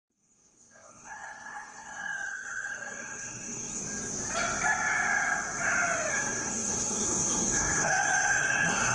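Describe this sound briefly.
Chickens clucking and crowing, over a steady high-pitched drone.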